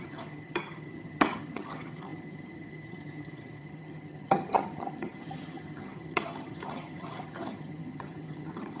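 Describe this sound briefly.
A spoon clinking and scraping against a glass mixing bowl while flour and milk are stirred into a bread dough, with irregular sharp knocks of the spoon on the glass.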